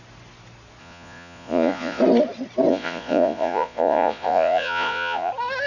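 Wild chimpanzees giving a chorus of hooting calls, starting about two seconds in: rhythmic panting hoots that climb in pitch and build into long, high-pitched calls from several voices near the end. The chorus signals the arrival of another group.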